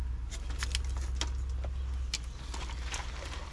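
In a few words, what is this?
hand tools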